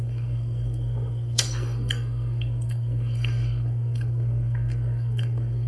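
A person drinking soda from a plastic bottle, with small wet swallowing clicks and one sharper click about one and a half seconds in, over a steady low hum.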